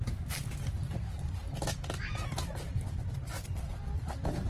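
Scattered clicks and rustles from handling a potted seedling and its plastic pot, over a steady low rumble. A short meow-like animal call comes about two seconds in.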